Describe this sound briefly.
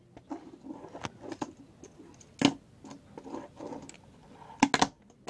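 Tech Deck fingerboard on a hard tabletop: several sharp clicks as the board is popped and lands, with faint scraping between them and a quick run of clicks later on.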